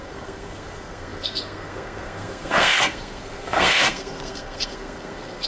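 Small birds chirping faintly in short high notes, with two short rushing swishes about a second apart near the middle.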